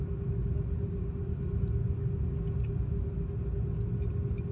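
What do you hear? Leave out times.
Airbus A330-300 cabin noise on the ground, with the engines idling: a steady low rumble under a constant hum.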